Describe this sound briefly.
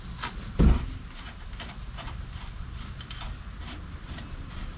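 Light metallic clicks and taps of gears and an axle being fitted by hand into a scooter's transmission case.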